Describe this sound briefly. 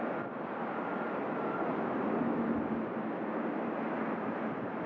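Four-engine Airbus A340's jet engines at takeoff thrust as it lifts off and climbs away, heard from afar as a steady rushing noise.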